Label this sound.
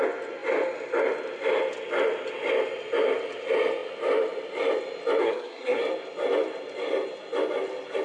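model train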